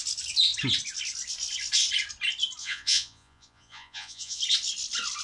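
Budgerigars and goldfinches chirping and twittering in a dense run of short high calls, with a brief pause about three and a half seconds in.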